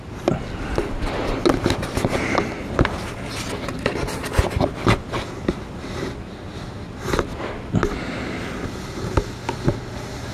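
Irregular light clicks and sharp knocks of plastic toy trains on plastic track, a few louder than the rest, with no steady rhythm. A faint steady low hum comes in near the end.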